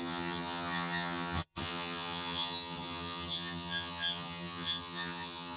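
Ride-on miniature railway train running along its track: a steady rolling rumble and hiss. About one and a half seconds in, the sound drops out briefly, and after that scattered short high chirps and clicks sit over the running noise.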